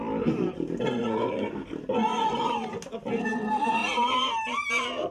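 Large domestic pig screaming loudly in long, continuous cries while it is held by handlers, a distress scream at being restrained. The screaming breaks off briefly about two seconds in and stops just after five seconds.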